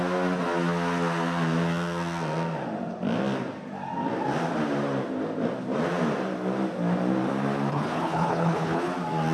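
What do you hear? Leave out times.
KTM Duke stunt motorcycle's engine held at steady revs for long stretches, with the revs dropping and climbing back up a few times in between.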